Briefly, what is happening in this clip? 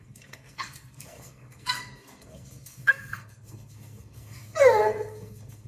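A dog whining: a few short high whines.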